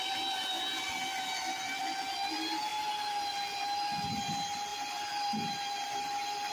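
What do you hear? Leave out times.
Corded electric pole chainsaw running with a steady motor whine as it cuts into a fallen tree limb.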